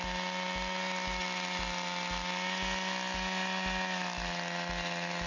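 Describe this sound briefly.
Mini tiller's 42.7cc single-cylinder, air-cooled two-stroke engine running loud and steady at high speed while its tines churn dry soil.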